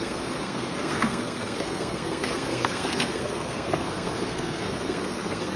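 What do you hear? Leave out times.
Steady rush of a river.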